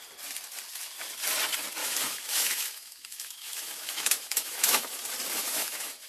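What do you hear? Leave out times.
Crinkling and rustling of something dry being handled.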